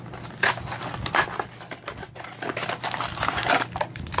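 A foil trading-card pack wrapper crinkling and tearing as it is ripped open by hand: a run of sharp, irregular crackles.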